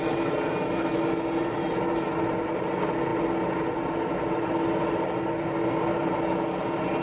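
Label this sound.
diesel engine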